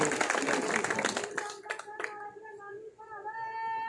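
Crowd clapping that thins out and stops a little past halfway. Faint sustained pitched tones follow, held with short breaks.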